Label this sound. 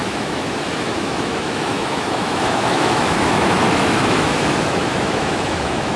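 surf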